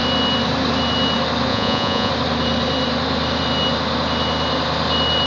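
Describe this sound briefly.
Claas Lexion 760 combine harvester's engine running steadily while its reversing alarm sounds a high beep, repeating evenly on and off.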